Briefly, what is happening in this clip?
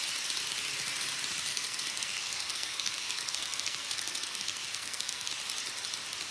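N-gauge model Shinkansen (TOMIX 700 series) running on the track: a steady rushing hiss of wheels and motor.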